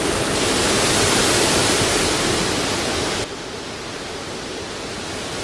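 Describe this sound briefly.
Waterfall pouring into a pool in a steady rush of water.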